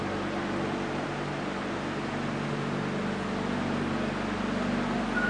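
Steady hum and hiss of a Renfe Cercanías electric commuter train standing at an underground platform, its air-conditioning and auxiliary equipment running, with a few low steady tones. A steady high tone starts near the end.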